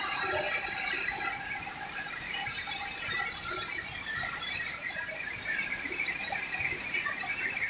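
Chana dal mill plant machinery running: a steady, loud mechanical din with high, shrill tones.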